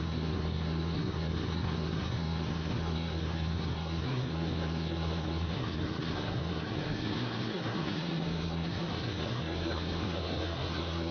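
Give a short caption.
Piper Cherokee 140's four-cylinder piston engine and propeller running steadily, heard inside the cabin as a loud, even drone.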